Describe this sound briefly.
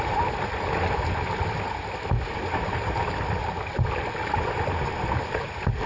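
River water rushing and splashing around a plastic kayak's bow in a riffle.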